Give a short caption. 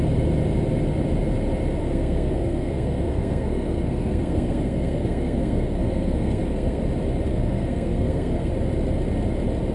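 Cessna 175's engine and propeller droning steadily inside the cabin on final approach.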